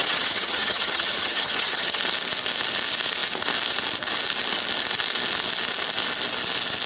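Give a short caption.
Harbor Freight 90-amp flux-core wire-feed welder, converted to DC electrode negative, running a continuous arc at wire feed setting 5 and maximum amperage.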